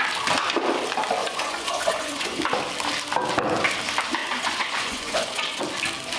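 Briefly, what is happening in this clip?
Nasi goreng frying in a hot wok: a steady sizzle as cooked rice is tipped in onto the fried ingredients, with a spatula scraping the wok as it is stirred.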